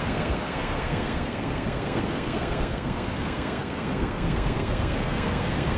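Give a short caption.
Roar of whitewater rapids and water splashing over the kayak and the action camera, with water and wind buffeting the microphone.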